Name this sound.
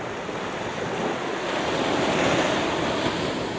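ocean waves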